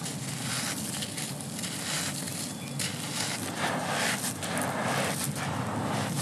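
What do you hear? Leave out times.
Hands scooping and crumbling dry, gritty cement powder: grains sifting and crunching through the fingers as handfuls are lifted and poured back onto the pile.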